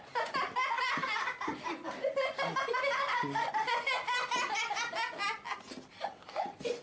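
A person laughing hard in quick, high-pitched bursts.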